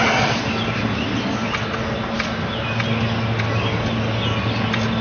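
Trigger spray bottle squirting leak-detection solution onto threaded gas pipe fittings to check for leaks. A short hiss comes at the start, then a few faint clicks over a steady low hum.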